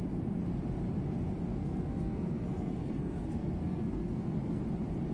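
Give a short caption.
Steady cabin noise of a Boeing 737 jet airliner at cruise: a loud, even rush of jet engines and airflow, deep and unchanging throughout.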